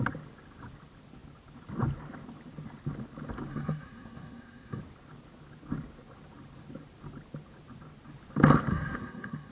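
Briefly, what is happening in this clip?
Water splashing and slapping against a Surfetto Aloha sailing kayak's hull as it is paddled through small waves: irregular splashes and knocks.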